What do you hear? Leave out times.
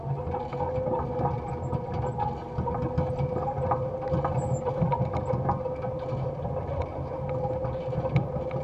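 Electric-powered Allis-Chalmers Model G tractor working a basket weeder.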